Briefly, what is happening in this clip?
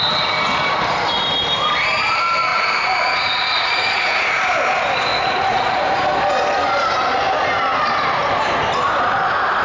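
Busy basketball gym: many voices talking and calling out at once, with basketballs bouncing on the hardwood floor, all echoing in a large hall.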